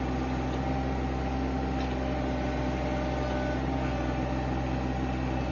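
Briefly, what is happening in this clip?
Small loader tractor's engine running steadily while the front loader carries a stack of big square hay bales on a bale spear, with a few light clicks and rattles scattered through.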